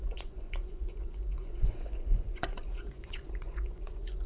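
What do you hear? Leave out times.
A person chewing a mouthful of teriyaki chicken drumstick close to the microphone: wet mouth clicks and smacks scattered throughout.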